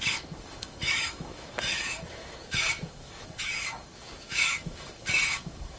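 Wooden-framed grooming brush raked through a shedding cat's fur in steady strokes: a short scratchy swish about once every second, seven strokes in all.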